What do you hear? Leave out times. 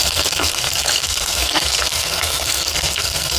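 Hot oil sizzling steadily as garlic, green chillies and curry leaves fry, with small crackles and pops.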